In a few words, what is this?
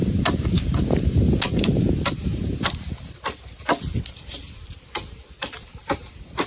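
chopping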